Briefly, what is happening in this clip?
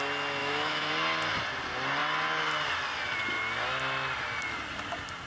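An engine running.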